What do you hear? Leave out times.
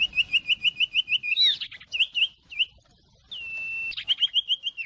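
Common iora (sirtu) singing: bursts of rapid trills, each running into a held whistled note, with sharp downward slurs between them. Before these, a whistled glide rises over loud hiss, and after them come softer, higher chirping phrases.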